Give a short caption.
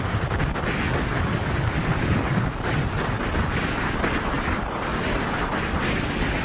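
Strong wind buffeting the microphone, mixed with waves and spray, as a small open boat pounds through rough water: a loud, steady rush heaviest in the low end.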